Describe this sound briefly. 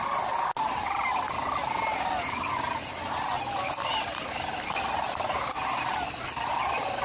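A dense chorus of many animals calling at once, rising and falling without a break. Above it runs a steady, evenly pulsing high-pitched trill.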